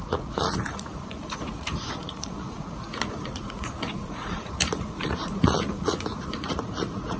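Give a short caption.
A cat eating from a ceramic bowl: faint chewing, with many small clicks scattered throughout.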